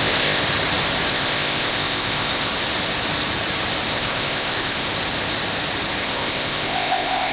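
Steady rushing noise of a TLK passenger train's carriages rolling along a station platform, with a faint thin tone near the end.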